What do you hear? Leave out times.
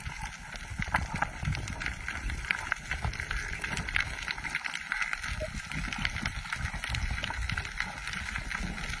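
Underwater sound heard through an action camera's housing: a dense, continuous crackle of small clicks over a low rush of water.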